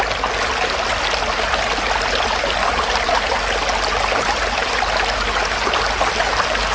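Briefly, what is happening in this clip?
Steady rush of running water from a small stream spilling into a pond.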